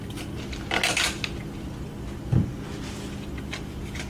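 Small screwdriver working a little metal retaining clip off the drive-wheel axle of a Polaris 380 pool cleaner's plastic frame: a quick cluster of clicks and scrapes about a second in, then a single soft knock a little past halfway, with faint ticks of handling between.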